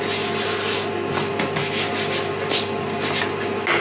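Plain rolling pin rolling over soft gingerbread dough on a floured countertop: a few soft rubbing strokes, with one sharp knock just before the end.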